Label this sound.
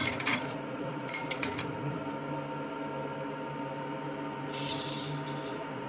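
hand tools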